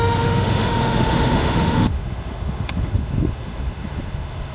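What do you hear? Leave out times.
Freight diesel locomotives running past at close range, a dense steady rumble.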